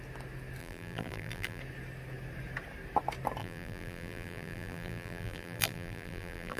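A few scattered, sharp metallic clicks and clinks of a socket wrench and long extension working a bolt deep in the engine bay, over a steady low hum.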